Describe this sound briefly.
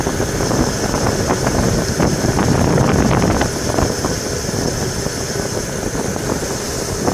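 Wind rushing over a bike-mounted camera's microphone, mixed with tyre noise on asphalt, during a fast road-bike descent; it grows louder as the speed rises.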